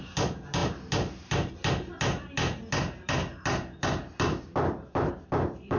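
A small hatchet striking a wooden roof beam with a quick, even run of sharp blows, nearly three a second, about seventeen in all. The blows stop right at the end.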